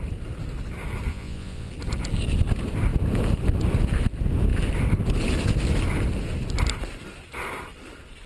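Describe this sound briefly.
Wind buffeting a helmet-mounted camera's microphone on a fast downhill mountain-bike run, under the noise of tyres through wet mud and puddles and the bike clattering over rocks and roots.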